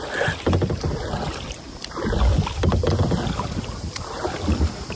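Kayak paddle strokes splashing and dripping in the water at an uneven pace, with wind buffeting the microphone.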